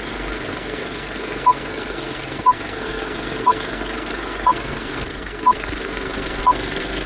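Countdown-leader beeps: a short, mid-high beep once every second, six in all, over the steady clatter of an old film projector, as in a vintage film countdown intro.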